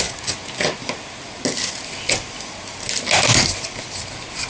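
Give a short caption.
Scissors cutting open the top of a cardboard box: scattered snips, clicks and knocks against the cardboard.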